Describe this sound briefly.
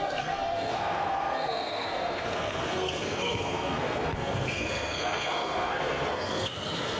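Live basketball game sound on a hardwood gym court: a ball dribbling, short high squeaks of sneakers, and indistinct voices of players and spectators.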